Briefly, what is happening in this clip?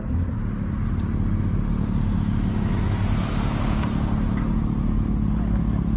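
A car's engine revs as it pulls away. The pitch climbs, holds.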